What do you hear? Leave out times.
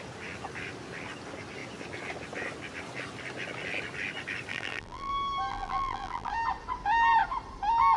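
A flock of whistling ducks giving a dense chorus of thin, high whistles.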